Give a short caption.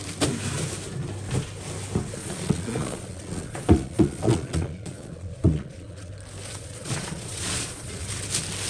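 Plastic wrapping rustling and crinkling as an air fryer is lifted out of its cardboard box and unwrapped, with scattered knocks and clicks from handling the box and appliance.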